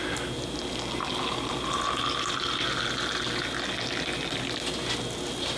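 Hot water poured faintly from an electric kettle into a ceramic mug of instant 3-in-1 coffee mix.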